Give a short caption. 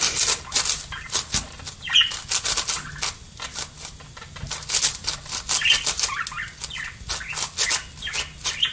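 Plastic 7x7 Rubik's cube being turned rapidly by hand.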